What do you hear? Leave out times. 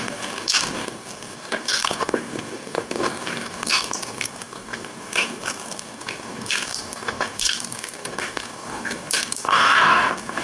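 Crunchy bites and chewing of dry lumps of edible clay.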